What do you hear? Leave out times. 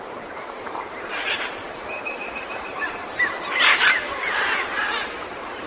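Several small birds singing and calling over a steady hiss.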